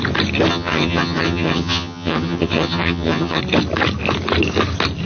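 Steamed sand lizard's skin and flesh being torn apart by hand and chewed close to the microphone: a dense run of quick, wet, sticky clicks and crackles.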